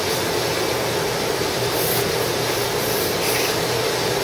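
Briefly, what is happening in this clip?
Steady background hiss, with faint strokes of a felt-tip marker drawing on paper now and then.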